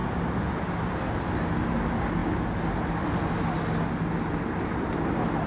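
Steady outdoor background noise: a constant low rumble and hiss with a faint hum, without distinct events.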